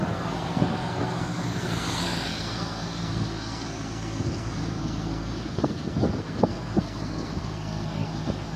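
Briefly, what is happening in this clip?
Diesel engine of a container-hauling tractor-trailer running steadily as the truck moves slowly past, a low even hum, with road traffic noise from a car driving by and occasional crackles of wind on the microphone.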